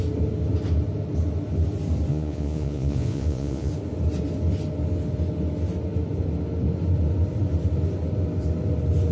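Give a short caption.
Interior running sound of a modernised Berlin U-Bahn H-series train in a tunnel: a steady low rumble of wheels on rail, with a faint motor whine that slowly sinks in pitch and scattered short clicks.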